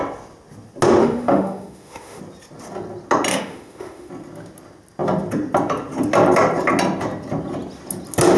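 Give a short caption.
Hand tools working on the Schumacher header drive of a New Holland 1540S combine: irregular knocks and clanks of tools against bolts and pulleys, with scraping and rattling in between.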